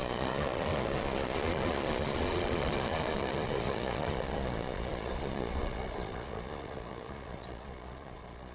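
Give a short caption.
A train passing.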